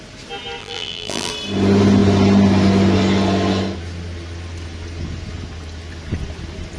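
Road traffic: a motor vehicle's engine gives a loud, steady low hum for about two seconds, then settles to a quieter drone. A short horn-like toot and a sharp click come just before.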